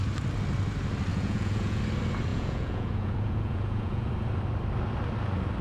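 Motorcycle engine running steadily while riding, a low pulsing hum with wind and road noise over it; the high hiss thins a little about two and a half seconds in.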